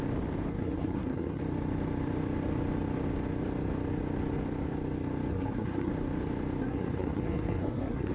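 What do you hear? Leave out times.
2006 Arctic Cat 500 ATV's single-cylinder four-stroke engine running at a steady pitch, with no revving.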